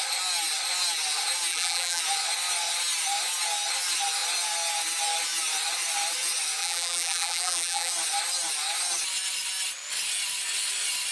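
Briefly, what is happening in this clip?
Handheld angle grinder with an abrasive disc grinding a bearing-steel knife blade.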